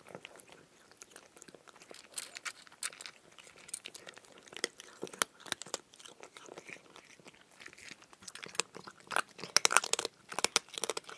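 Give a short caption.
A person chewing raw cucumber: irregular crunching bites.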